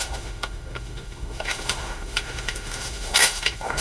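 A sharp click about three and a half seconds in, among faint scattered ticks and handling noises.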